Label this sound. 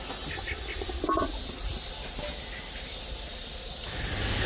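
pot lid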